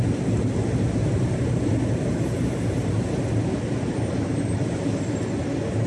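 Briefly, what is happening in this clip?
Iveco Stralis 570XP truck cruising on the motorway: a steady engine drone over road and wind noise.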